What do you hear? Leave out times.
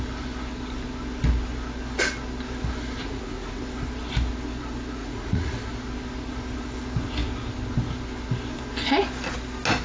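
Plastic spatula stirring liquid in a plastic measuring jug, with a few soft knocks as it taps the jug's sides, over a steady low hum.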